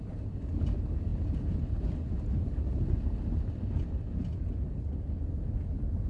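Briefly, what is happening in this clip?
Vehicle driving, heard from inside the cab: a steady low engine-and-road rumble, with a few faint knocks late on.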